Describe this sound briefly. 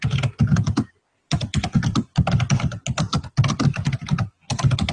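Typing on a laptop keyboard.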